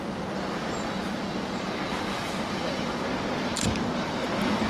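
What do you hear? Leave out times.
Diesel locomotive hauling coaches on approach.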